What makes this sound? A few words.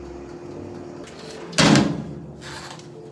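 baking tray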